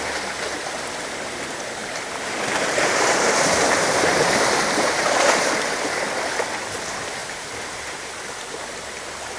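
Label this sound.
waves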